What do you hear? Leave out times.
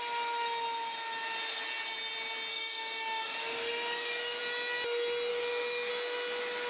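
Router spindle on a homebuilt CNC router running at high speed while cutting, a loud, steady high whine whose pitch sags and recovers a few times as the cutting load changes.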